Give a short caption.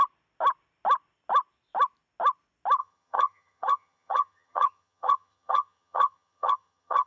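White-breasted waterhen's monotonous call.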